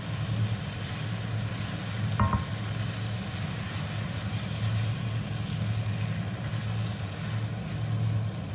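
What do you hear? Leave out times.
Spaghetti, mushrooms and cherry tomatoes sizzling in hot olive oil in a wok while a wooden spatula stirs and tosses them, over a steady low hum.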